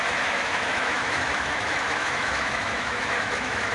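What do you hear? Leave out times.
Model freight train running on three-rail track: a steady whir from its motor and rolling wheels, even in level throughout.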